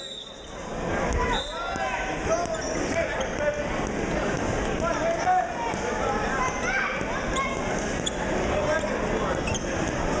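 Crowd voices and shouting in a gymnasium during a wrestling match, with a referee's whistle blowing twice in the first two seconds and short sharp knocks every half second or so.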